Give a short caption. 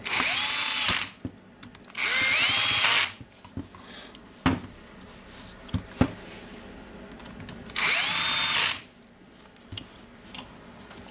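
Cordless drill driving screws into the plastic housing of a power tool.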